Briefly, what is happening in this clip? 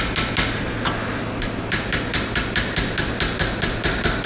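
Small hammer tapping rapidly and evenly on a hand-made, polish-faced hammer-setting tool, driving the bezel metal over a stone.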